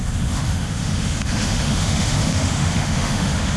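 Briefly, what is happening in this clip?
Wind buffeting the microphone in a steady low rumble over the wash of sea waves breaking against a rock breakwater, with a few faint ticks.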